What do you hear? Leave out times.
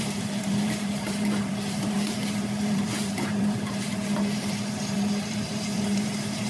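Shrimp sizzling in hot oil in a nonstick frying pan while being stirred and turned with a spatula.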